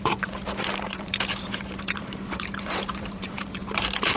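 Wooden chopsticks poking and picking through crisp fried chicken pieces in a paper-lined cardboard box: scattered light clicks, crackles and paper rustles, busier about four seconds in.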